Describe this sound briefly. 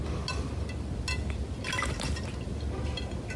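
Quaker parrot (monk parakeet) bathing in a shallow glass bowl of water: faint, scattered small splashes and drips.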